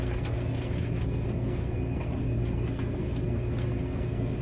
Shanhua, Tainan - On the train
善化區 (Shanhua), 台南市 (Tainan City), 中華民國, 1 February 2012